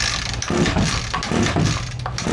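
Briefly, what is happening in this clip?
Two-stroke string trimmer, unused for about three months, being pull-started.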